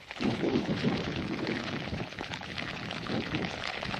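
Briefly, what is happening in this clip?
Strong wind buffeting the microphone in a rain shower, with rain pattering.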